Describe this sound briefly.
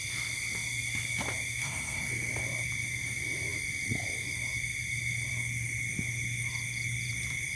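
A steady night chorus of insects, with crickets trilling in several constant high pitches. A few faint clicks and rustles come and go.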